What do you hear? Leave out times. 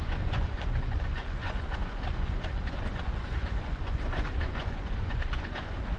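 Wind buffeting the microphone over a bicycle's rolling rumble and a dense, continuous rattle.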